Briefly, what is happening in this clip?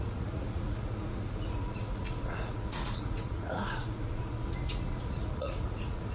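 Men sipping and swallowing beer.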